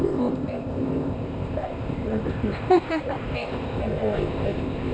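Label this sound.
wind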